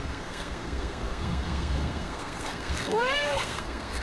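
A cat's single short meow about three seconds in, rising in pitch and then levelling off.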